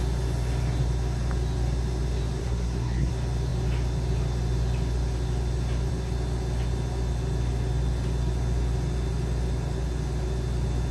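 Steady low background hum at an even level, with a few faint small clicks.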